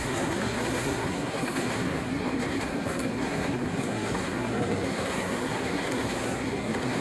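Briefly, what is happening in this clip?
A loaded double-stack intermodal freight train's well cars rolling past, steel wheels clattering over the rail joints in a steady clickety-clack, with faint high squeals from the wheels.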